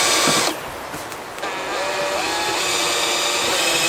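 Cordless drill running as it bores into an aluminium ladder rail, stopping under a second in. A quieter steady hum with a few held tones follows, stepping up in pitch a couple of times.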